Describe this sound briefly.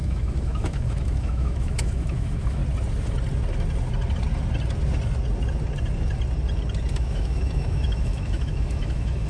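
A car driving, heard from inside the cabin: a steady low rumble of engine and road noise.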